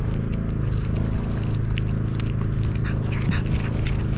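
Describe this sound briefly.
Tuxedo cat chewing and biting a piece of raw salmon, with wet clicks and smacks.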